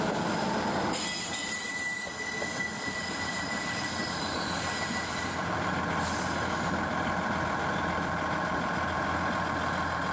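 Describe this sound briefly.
JR East KiHa 110-series diesel railcars passing slowly close by: diesel engines running and wheels rolling over the rails.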